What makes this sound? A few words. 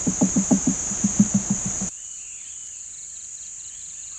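hornbill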